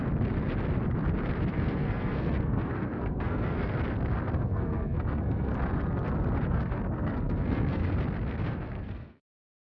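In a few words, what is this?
wind noise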